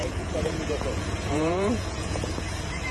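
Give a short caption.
Steady low rumble.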